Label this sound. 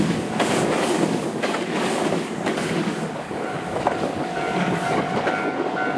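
train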